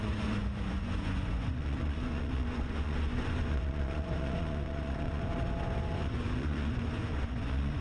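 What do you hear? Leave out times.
Car engine at full effort on a track lap, heard from a camera on the outside of the car: revs climbing and falling repeatedly through the corners and straights, with steady road and wind rumble underneath.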